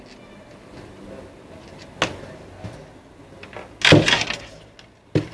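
A few sharp knocks, about two seconds in and again near the end, with a louder rattling clatter lasting about half a second around four seconds in.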